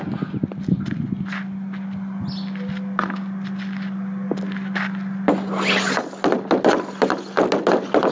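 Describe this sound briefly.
A Bauer composite hockey stick handling a puck on a shooting pad: rapid clicking and tapping of the blade on puck and pad in two long runs.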